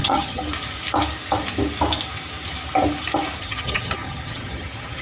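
Chopped garlic and green chillies sizzling in hot oil in a nonstick kadhai while a wooden spatula stirs them, scraping and knocking lightly against the pan several times.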